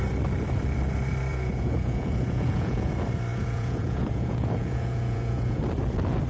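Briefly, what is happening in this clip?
Deep ship's horn of a large tanker sounding two long, steady, low blasts.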